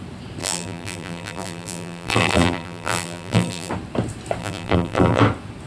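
Light clicks, taps and clinks of small metal llanera molds and utensils being handled on a kitchen counter, with a few sharper knocks about midway and again near the end.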